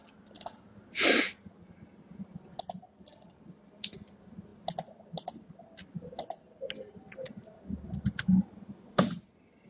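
Computer keyboard keys and mouse buttons clicking irregularly as a web link is copied and entered into a browser's address bar, with a louder burst about a second in and another near the end.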